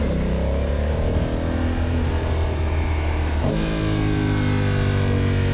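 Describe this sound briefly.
Motorcycle engine under way.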